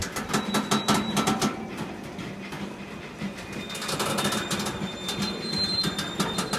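Loaded coal hopper wagons of a departing freight train rolling past, their wheels clicking over the rail joints in two clusters over a steady rumble. A thin high wheel squeal comes in the second half.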